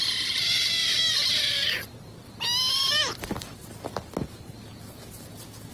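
Kitten mewing: one long high-pitched meow, then a shorter one that drops in pitch at its end, followed by a few soft knocks as it is handled.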